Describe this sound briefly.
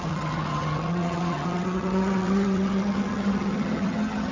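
A tuner race car's four-cylinder engine at low revs, heard from inside the cabin while it runs slowly under a caution flag.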